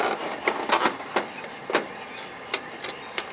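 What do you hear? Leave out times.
Scattered light clicks and taps.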